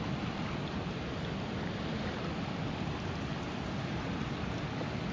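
Fast whitewater river rushing steadily over rapids.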